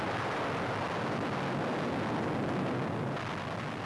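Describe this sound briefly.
Dynamite demolition of a huge wooden hangar: the blast comes in suddenly and runs straight on into a long, loud, even noise of the structure breaking up and collapsing.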